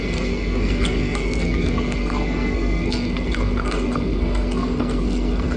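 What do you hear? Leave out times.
A person chewing rice and curry eaten by hand, with scattered sharp mouth clicks and smacks over a faint steady hum.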